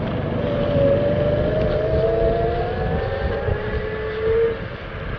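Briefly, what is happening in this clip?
Electric scooter hub motors whining while riding.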